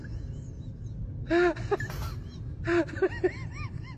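A person's voice in two short bursts of high, rising-and-falling sounds, over a steady low hum.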